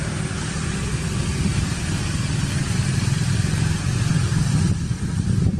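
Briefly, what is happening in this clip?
A motor engine running steadily at idle, a constant low hum.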